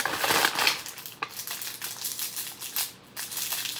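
Clear plastic wrapping crinkling and rustling, with scattered clicks as a small plastic toy container is twisted and pried open by hand.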